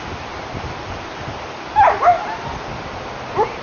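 A dog gives short, high yips: two close together about two seconds in and a single shorter one near the end.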